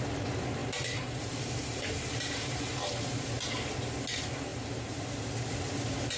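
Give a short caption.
Long-handled metal spatula scraping and knocking against a large steel wok while food is stir-fried, with a steady sizzle of frying underneath.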